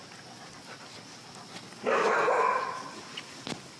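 A puppy gives one short bark about halfway through, in rough play with other young dogs. A single sharp click follows near the end.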